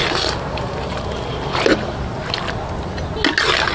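Metal utensil knocking and scraping against a steel wok while pig ears are turned in hot sauce, over a steady sizzle. One sharp knock at the start, another about two seconds in, and a quick double knock near the end.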